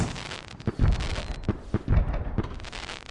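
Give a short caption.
Fireworks exploding.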